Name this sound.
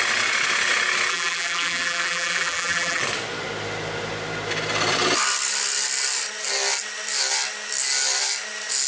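wood lathe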